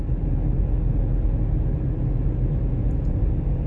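Steady low rumble inside a parked car's cabin, with a couple of faint ticks a little after three seconds in.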